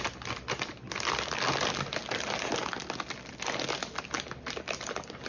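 Potato chip bag crinkling and crackling over and over as hands pull and twist at it, trying to tear it open.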